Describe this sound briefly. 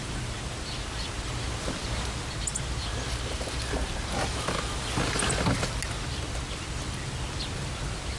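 Steady low outdoor rumble with a few faint clicks.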